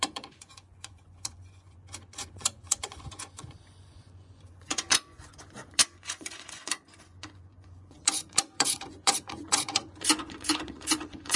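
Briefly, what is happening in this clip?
Irregular clusters of sharp metallic clicks and clinks from a steel bolt, nut and hand tools (a socket wrench and a spanner) as a washing machine shock absorber's mounts are bolted in and tightened.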